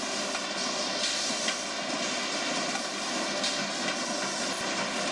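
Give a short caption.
Simon corrugated board machine with a RollvaC lead-edge feeder running: a steady mechanical drone with a hum of several fixed tones and a few light clicks.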